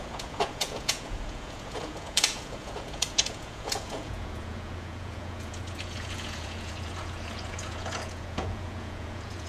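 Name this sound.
pouring water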